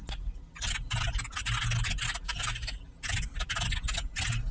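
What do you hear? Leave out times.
Computer keyboard typing: a rapid run of keystrokes with a few brief pauses.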